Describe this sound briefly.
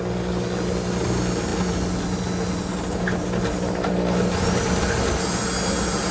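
Electric stand mixer running steadily, its beaters creaming butter and sugar in a glass bowl.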